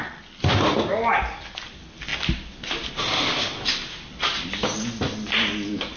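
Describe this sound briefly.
Sharp knocks and clatter from handling and wheeling an aluminium hive lifter.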